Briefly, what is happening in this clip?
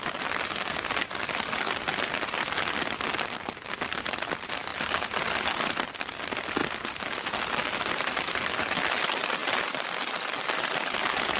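Rain falling.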